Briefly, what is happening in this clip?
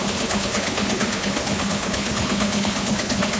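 Steam traction engine working under load as it pulls a weight-transfer sled.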